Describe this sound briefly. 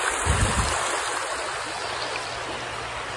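Small river rushing steadily over shallow rapids.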